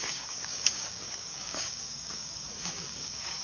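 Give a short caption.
Steady, high-pitched insect chorus that holds one unbroken tone throughout. A few brief sharp clicks stand out over it, three of them the loudest moments.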